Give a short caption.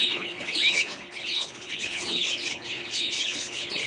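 A cage full of young quail chicks chirping continuously, many short high peeps overlapping with no pause.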